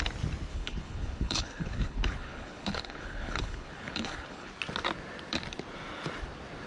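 A hiker walking on a rocky dirt trail: footsteps crunching and thudding, with sharp clicks about one every two-thirds of a second from trekking-pole tips striking stone.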